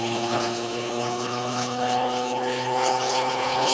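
Zenoah G-62 two-stroke gasoline engine of a large radio-controlled Corsair model, buzzing steadily with its propeller in flight.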